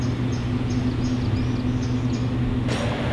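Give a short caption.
A steady low mechanical hum runs throughout.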